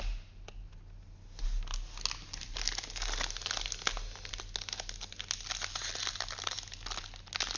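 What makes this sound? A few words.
card pack wrapper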